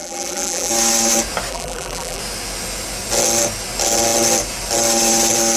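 Handheld engraving drill's burr grinding into an optical crystal perfume bottle in four bursts, a steady buzzing whine with a high hiss. The first swells up over about a second, two short strokes follow past the middle, and a longer one comes near the end.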